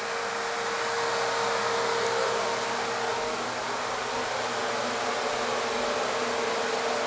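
Steady whooshing air noise with a constant hum, as from a ventilation fan running.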